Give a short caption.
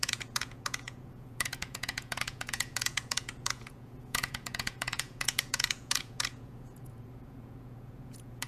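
Fingernails fitted with metal nail rings tapping rapidly on a water bottle, in quick flurries of clicks broken by short pauses.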